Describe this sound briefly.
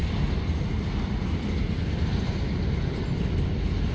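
Freight train of covered hopper wagons rolling past close by: a steady, loud low rumble of steel wheels on rail, with occasional faint clacks.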